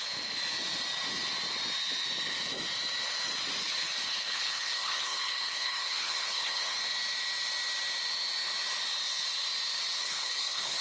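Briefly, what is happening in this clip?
Boeing 757's twin jet engines running at low power as it taxis along the runway: a steady, high-pitched whine over a rushing hiss.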